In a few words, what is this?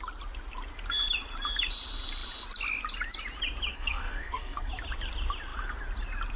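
birds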